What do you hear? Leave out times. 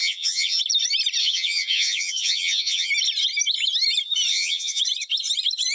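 Gelatik batu (cinereous tit) chirping, a loud, dense stream of rapid overlapping high calls that does not let up.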